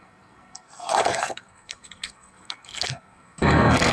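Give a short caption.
Crinkling and tearing of a plastic packet of pancake mix.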